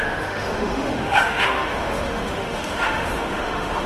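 Small dog yipping in short, high calls: one sharp yip at the start, two quick ones about one and a half seconds in, and a fainter one near three seconds, over a background murmur of voices.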